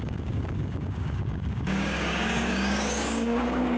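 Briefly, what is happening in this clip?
Duramax diesel pickup under way, heard from the cab: steady engine and road noise throughout.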